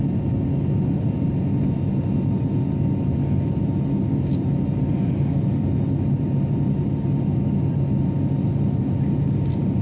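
Jet airliner cabin noise heard from a window seat while climbing out after takeoff: a steady low engine and airflow drone with a faint steady whine. Two brief ticks, one about halfway through and one near the end.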